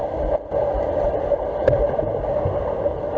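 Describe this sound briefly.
Underwater sound of a swimming pool picked up by a submerged camera: a steady hum with a watery rush.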